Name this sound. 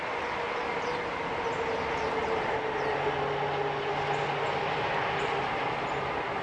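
vehicle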